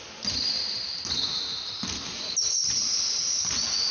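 Basketball being dribbled on a hardwood court, a low bounce about every three-quarters of a second. A high steady whine runs over it and gets louder and higher a little before halfway.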